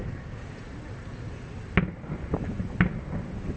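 Two fireworks shell bursts heard across the water as sharp bangs about a second apart, a little past halfway through, over a low background hum.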